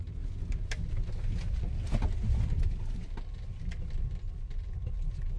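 Mahindra Thar 4x4 driving over a rough gravel and stone riverbed track, heard from inside the cabin: a steady low rumble of engine and tyres, with a couple of sharp knocks and rattles from the bumpy surface about one and two seconds in.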